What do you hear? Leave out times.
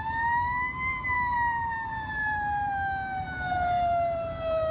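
Fire engine's siren heard from inside the cab, over the truck's engine and road noise.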